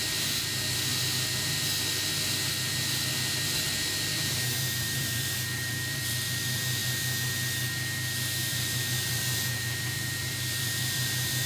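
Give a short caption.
Belt grinder running with a steel saw-blade blank pressed flat against its abrasive belt: a steady grinding hiss over the motor's hum and a thin steady whistle.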